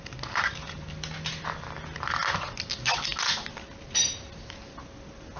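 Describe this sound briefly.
Paper crinkling and rustling as a rolled paper tube and a pleated paper end cap are handled and pressed together.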